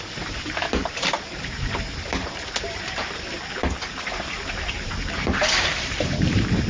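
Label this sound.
chopping, sledgehammer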